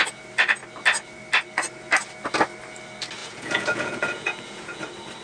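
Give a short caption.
Knife chopping garlic scapes on an end-grain wooden cutting board.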